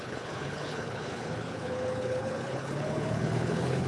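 New Holland farm tractor's diesel engine running under load, its revs building in the second half, with a whine that climbs steadily in pitch.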